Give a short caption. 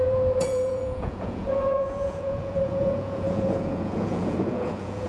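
JR Shikoku 8600 series two-car electric train passing slowly at close range: wheels rumbling on the rails.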